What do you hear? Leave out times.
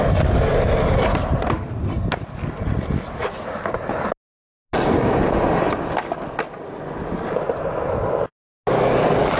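Skateboard wheels rolling on concrete with a steady rumble, broken by sharp clacks of the board hitting the ground. The sound runs as several separate clips, each cut off by a brief moment of dead silence.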